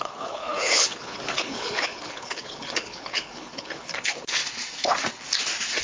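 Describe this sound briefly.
Close-miked eating of sauce-coated Xinjiang stir-fried rice noodles: wet chewing and mouth clicks throughout, with a few longer, louder slurps of noodles.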